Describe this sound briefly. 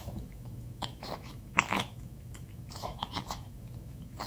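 A domestic cat licking a man's bearded face.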